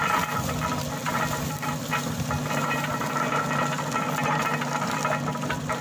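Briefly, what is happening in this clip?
Belt-driven sugarcane crusher running steadily while cane stalks are fed into its rollers and crushed for juice.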